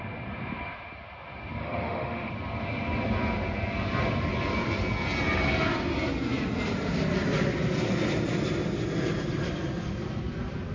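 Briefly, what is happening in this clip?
Jet engines of a Boeing 737 airliner climbing out after take-off.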